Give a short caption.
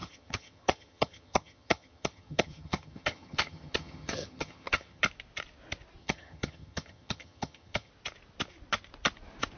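Pestle pounding chillies and garlic in a coconut-shell bowl.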